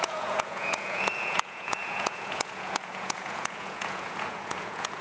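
Audience applauding, with sharp individual claps standing out. A high held tone rises above the clapping about a second in and lasts about a second and a half.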